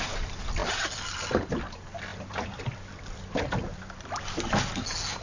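Small boat on open water: wind on the microphone and water slapping the hull over a steady low hum, with a few short knocks.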